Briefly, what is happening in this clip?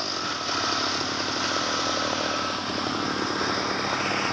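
Husqvarna two-stroke chainsaw cutting a tualang log.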